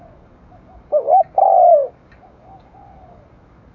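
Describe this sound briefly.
Spotted dove cooing.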